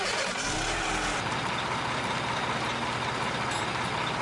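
Truck engine running steadily after a sudden loud start.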